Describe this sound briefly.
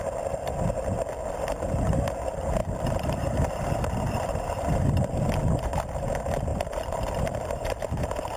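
Mountain bike ride heard through a bike-mounted action camera: steady wind buffeting and the rumble and rattle of knobby tyres on a dirt singletrack trail.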